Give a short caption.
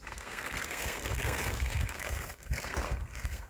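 Irregular rustling and crinkling in uneven bursts, with a low rumble underneath.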